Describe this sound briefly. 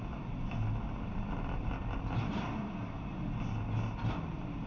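Street stock race car's engine running at low revs while the car drives slowly, heard from inside the car, with the engine note swelling a few times.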